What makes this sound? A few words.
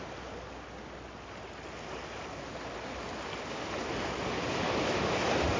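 ocean waves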